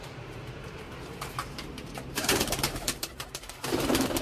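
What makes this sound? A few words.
pigeon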